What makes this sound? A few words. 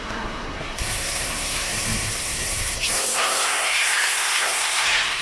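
spray can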